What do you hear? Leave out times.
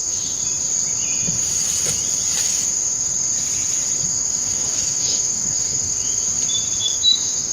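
Insects chirping in a steady, high continuous chorus, with scattered short high chirps and a few brief rustling noises.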